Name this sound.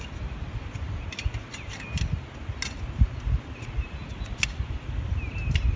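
gear handling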